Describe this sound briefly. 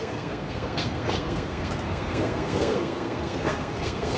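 Container wagons of a freight train rolling past on steel wheels: a steady running noise with irregular sharp clicks as the wheels pass over rail joints.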